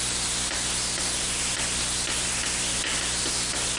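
Chalk tapping and scratching on a blackboard as words are written: about eight faint, short clicks at irregular intervals, over a low steady hum.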